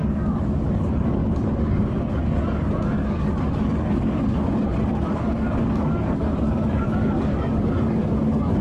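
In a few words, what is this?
race car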